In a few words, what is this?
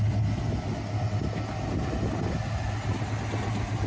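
car engine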